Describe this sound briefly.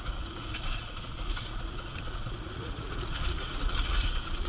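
Two-stroke 300 cc engine of a GasGas EC300R enduro motorcycle running on a dirt trail.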